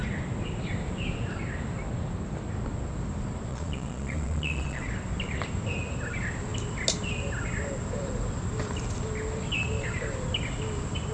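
Birds chirping in short, repeated downward-slurred phrases over a steady low background rumble, with a lower repeated call joining about halfway and a faint steady high tone.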